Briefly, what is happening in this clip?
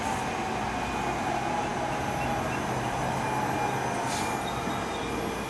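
GE Arrow III electric multiple-unit cars braking to a stop.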